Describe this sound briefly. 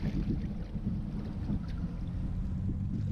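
GMC Sierra pickup driving on the road: a steady low engine hum with rushing wind and road noise.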